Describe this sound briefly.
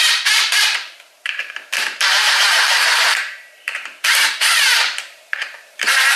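DeWalt cordless impact driver running in a string of short bursts, winding up and down, as it drives in the bolts of a motorcycle clutch pressure plate.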